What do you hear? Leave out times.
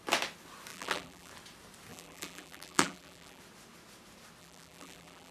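A quiet room with a few short, scattered taps and rustles, four or five in all.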